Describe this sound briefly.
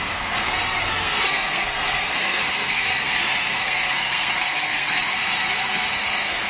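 Vertical band sawmill running steadily, its band blade sawing red meranti timber on the carriage: an even, unbroken machine whine and cutting noise.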